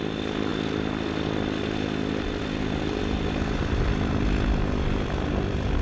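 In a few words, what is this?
airplane engine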